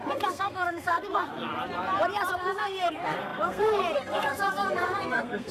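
Speech: a woman speaking loudly and heatedly, with other voices overlapping in a crowd.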